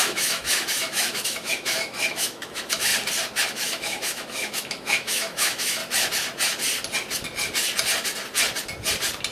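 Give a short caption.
Small hand file rasping back and forth across a stepper motor's shaft clamped in a vise, cutting a flat for a set screw to bite on, in rapid repeated strokes.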